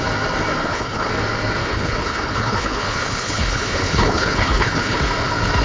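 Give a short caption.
Wind rushing and buffeting over an action camera's microphone on a motorcycle at highway speed, over the steady running of a Yamaha MT-15's 155 cc single-cylinder engine.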